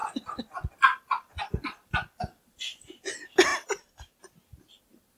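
Two men laughing hard and trying to stifle it: short, breathy, wheezing bursts of laughter that thin out and die away near the end.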